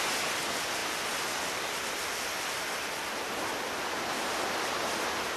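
Ocean surf breaking and washing in, a steady wash of noise with no distinct events.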